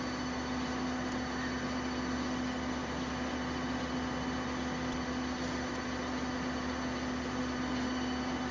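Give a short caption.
Oakes stainless steel slurry mixer running on its electric motor drive, a steady hum. It has one strong low tone and fainter, higher steady whines, with no change in speed.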